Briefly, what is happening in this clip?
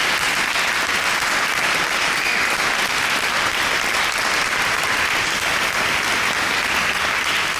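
Applause, many hands clapping.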